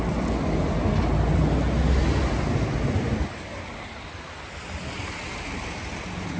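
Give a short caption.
Street ambience of road traffic, cars passing, with wind rumbling on the microphone; the sound changes abruptly several times as short clips are cut together.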